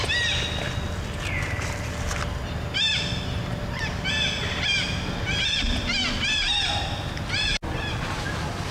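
Monkeys giving repeated short, high-pitched squealing calls, each rising then falling in pitch, in quick runs of several, over a steady low rumble.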